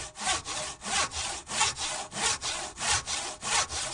Wood saw cutting wood